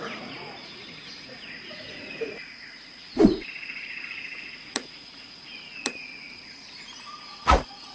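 Forest ambience: birds calling over a steady high insect drone. Two heavy thuds land, one a little over a third of the way in and one near the end, with two sharp clicks between them.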